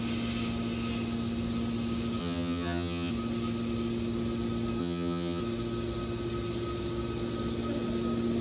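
Hydraulic metal baler running: its electric motor and hydraulic pump give a loud, steady hum with several constant tones.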